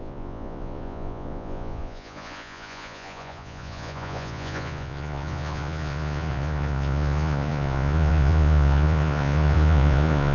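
Vehicle engine towing a boat on a trailer across wet sand, a steady low hum that grows louder as it approaches, over wind and water noise.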